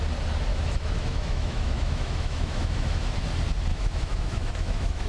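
Steady low rumble of a bus running along a wet road, engine and tyre noise heard from inside the cabin.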